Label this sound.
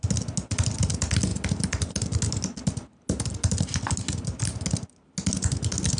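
computer keyboard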